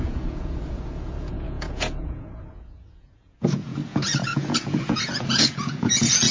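Car pulling over and stopping, its low engine and road rumble fading away over about three seconds, with a couple of sharp clicks as it dies. After a moment of silence comes a busy run of squeaks and knocks.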